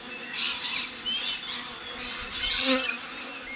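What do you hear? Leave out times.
Honey bees buzzing as they fly around and past the hive entrance, with birds chirping in the background.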